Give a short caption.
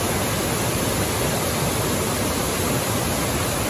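Steady rush of falling water: a mountain stream pouring over a small rocky cascade.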